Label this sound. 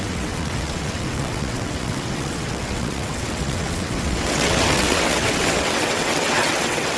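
rain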